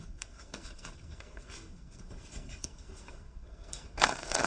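Foil-faced insulation crinkling and rustling as a hand brushes and presses against it: faint scattered crackles at first, then from about four seconds in a louder, continuous crackling rustle.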